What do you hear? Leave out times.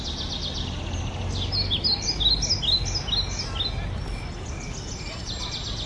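A flock of small songbirds perched in bare trees, calling together: overlapping high, thin trills.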